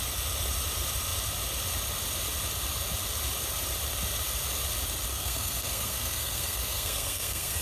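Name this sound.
immersion heater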